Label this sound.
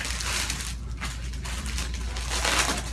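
plastic bag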